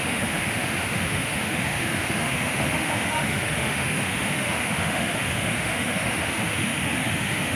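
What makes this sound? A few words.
river weir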